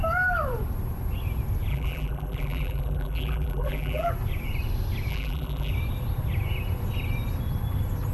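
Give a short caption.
Backyard birds chirping.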